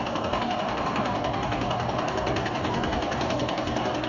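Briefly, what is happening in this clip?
Jackhammer breaking concrete.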